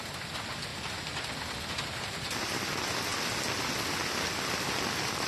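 Heavy rain falling steadily, a dense even hiss that grows a little brighter about halfway through.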